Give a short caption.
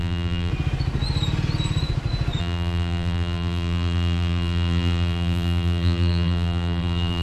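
Triumph Scrambler 400X's single-cylinder engine running steadily under way, with wind and road noise.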